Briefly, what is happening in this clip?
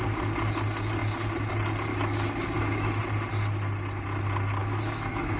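ATV engine running steadily while riding along a gravel road, with tyre noise from the gravel underneath.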